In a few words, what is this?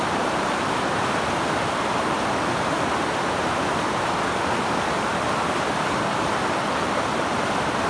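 stream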